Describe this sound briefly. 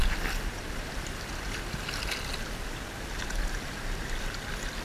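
Gentle lapping of shallow seawater against a rocky shore, with low wind rumble on the microphone and a few small knocks.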